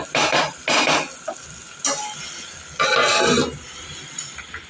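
Wooden spoon scraping and knocking against a clay pot while stirring a thick onion-tomato masala, then a steel plate set down over the pot as a lid with a short metallic clatter about three seconds in.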